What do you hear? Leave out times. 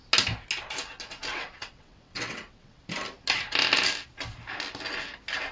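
Plastic Meccano Junior construction-toy parts (strips, bolts and nuts) handled and set down on a wooden tabletop: irregular clicks and clatters, with short rustles in between.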